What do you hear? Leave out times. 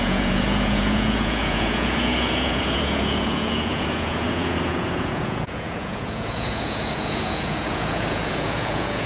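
Large intercity coach's diesel engine working as the coach comes up and rounds a bend, over steady tyre and traffic noise.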